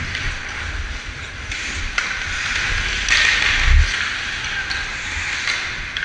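Ice skate blades scraping and carving the ice stride after stride, close to a camera worn by the skater. A harder, louder scrape comes a little past the middle, ending in a low thump about four seconds in.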